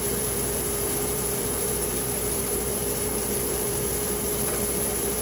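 A machine running steadily: an even noise with one constant hum tone.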